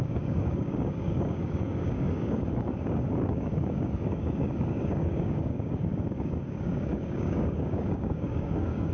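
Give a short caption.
Riding noise from a Honda ADV 160 scooter on the move: the engine running steadily under a continuous rush of wind over the microphone.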